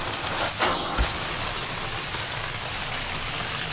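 Carpet-cleaning hot-water extraction wand working across carpet: a steady rushing hiss of suction and water spray. A brief louder surge comes just under a second in, followed by a short low thump.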